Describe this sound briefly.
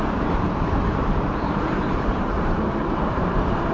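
Steady wind and road noise from a moving e-bike ride, heaviest in the low end.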